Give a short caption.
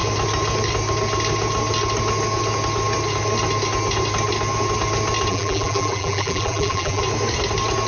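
KitchenAid Artisan stand mixer motor running steadily on speed 2 while kneading pasta dough, with a constant hum and whine.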